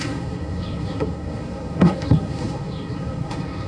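Two knocks about a third of a second apart, the first sharp and loud, from the parts of a truck's fuel water separator being handled, over a steady low hum.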